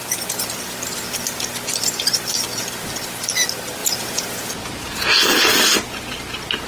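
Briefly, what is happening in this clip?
A person eating pasta: a fork and spoon clicking and scraping against a ceramic plate, with quiet chewing.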